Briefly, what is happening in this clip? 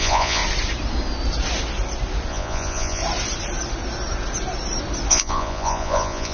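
Haptic-clone flipper folding knife being flicked open and shut in the hand.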